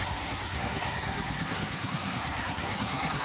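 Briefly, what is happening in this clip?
Single-cylinder diesel engine of a laden công nông farm truck running with a steady, even pulse as the truck manoeuvres.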